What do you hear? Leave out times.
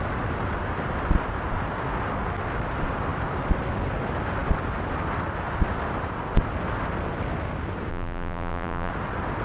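Steady wind rush and engine noise of an experimental single-engine ultralight aeroplane on final approach and landing, with wind buffeting the microphone.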